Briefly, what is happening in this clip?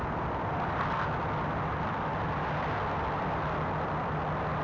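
Freight train cars rolling past downgrade.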